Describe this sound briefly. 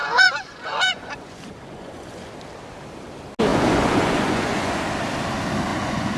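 Ocean surf washing on a beach.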